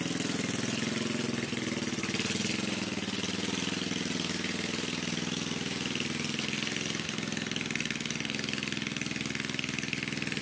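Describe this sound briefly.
Ariens Emperor riding mower's 6-horsepower engine running with its muffler off.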